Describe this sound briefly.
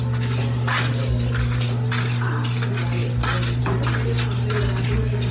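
Scattered light knocks and clinks of a cooking pot being handled and carried, with slipper footsteps on wet concrete, over a steady low hum.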